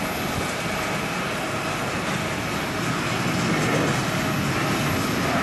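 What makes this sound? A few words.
jet engine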